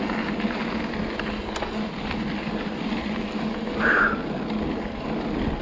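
Hardtail mountain bike riding down a dirt trail: steady tyre and rolling noise, with a few faint clicks and rattles from the bike and a short hiss about four seconds in.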